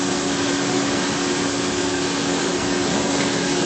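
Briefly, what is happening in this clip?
Aquarium water pump running: a steady hiss of moving water with an even low hum.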